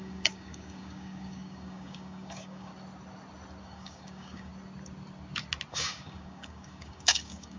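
A few short, sharp knocks of a small hammer cracking ice, spaced apart near the end, over a steady low hum.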